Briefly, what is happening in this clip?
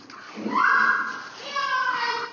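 Small dogs play-fighting.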